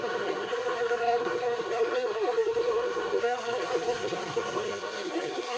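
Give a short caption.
Brakes of Amtrak Northeast Regional passenger cars squealing with several steady high tones as the train slows to a stop at the platform.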